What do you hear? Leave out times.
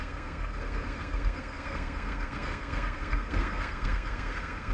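Yamaha TDM850 parallel-twin motorcycle engine running steadily at road speed while being ridden, with road and wind noise.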